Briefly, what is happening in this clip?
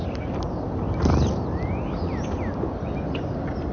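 Scattered short chirps from small birds feeding on seed at ground level, over a steady low background noise. A few dull knocks and thumps break in.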